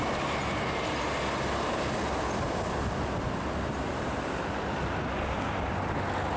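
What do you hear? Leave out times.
Heavy trucks and other road traffic passing on a busy road, engines running over steady tyre noise.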